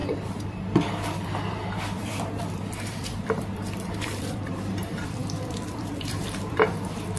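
Fingers mixing mashed spiny gourd with mustard oil on a ceramic plate: soft wet squishing, with three short sharp clicks, about a second in, midway and near the end, over a steady low hum.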